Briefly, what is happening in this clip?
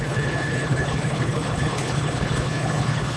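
Rubber extrusion line running: a steady machine hum with a thin, steady high whine over it and a few faint clicks.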